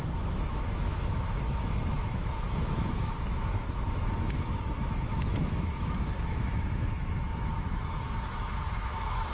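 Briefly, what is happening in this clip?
Wind rushing over a handlebar-mounted camera's microphone as a road bike coasts at about 25–30 mph.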